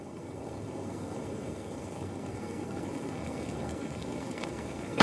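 A pot of sauce simmering, a steady bubbling hiss that fades in from silence. Near the end a sudden loud hit is followed by a ringing tone.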